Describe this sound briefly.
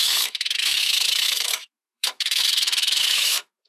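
Small magnetic balls clicking and snapping together in quick, irregular runs of sharp clicks. Two longer stretches of steady scraping noise start and stop abruptly.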